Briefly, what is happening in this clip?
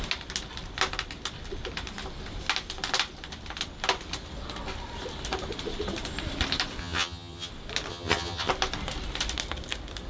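Marinade being stirred in a wooden bowl with a silicone basting brush: soft scraping with frequent small clicks and crackles over a steady low hum. A dove coos in the background.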